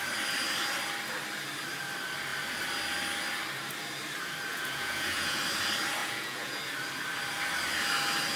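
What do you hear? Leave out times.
Vacuum cleaner running with a steady motor whine while it is pushed back and forth over a shag rug.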